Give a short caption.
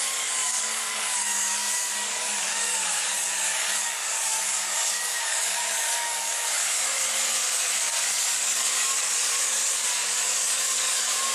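Light Pro Stock pulling tractor's turbocharged diesel engine at full throttle, pulling the weight-transfer sled.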